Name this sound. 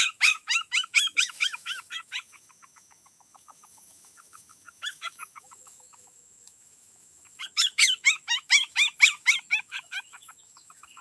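puppy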